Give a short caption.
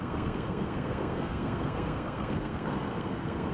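Wind rush and road noise of a Yamaha FJR1300 motorcycle riding at speed, heard through a helmet-mounted camera's microphone.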